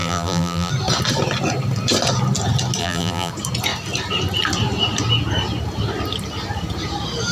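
Cooked crab shell being cracked and pulled apart by hand: a string of small, irregular clicks and crackles, with soft eating sounds beneath.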